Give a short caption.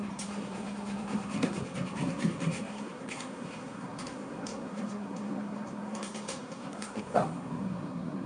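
Hand-sanding the carved, primed surface of a mirror frame with sandpaper: soft scratching and rubbing with scattered light clicks over a steady low hum.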